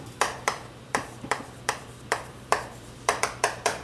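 Chalk tapping and scraping on a chalkboard while a formula is written: an irregular run of about a dozen short, sharp taps, coming faster near the end.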